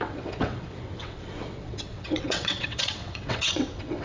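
Metal clicks and clinks from a crankshaft grinding machine being set up by hand, with its grinding wheel not running. A couple of single clicks come first, then about two seconds in a quick run of sharp clinks and knocks.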